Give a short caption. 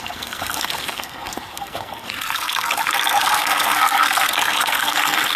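Hot water splashing and trickling as parboiled rice is scooped from the boiling pot and poured into a perforated metal colander to drain.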